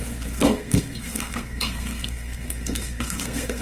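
A few sharp knocks and clinks of bowls being handled at a stainless-steel kitchen sink, over faint kitchen background noise.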